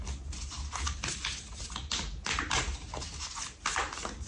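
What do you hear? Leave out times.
A deck of tarot cards being shuffled by hand: irregular papery rustles and flicks of card against card.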